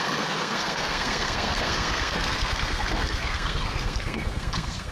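Water rushing and splashing past a rowing shell as the oar blades pull through it, with a deeper low rumble coming in about a second in.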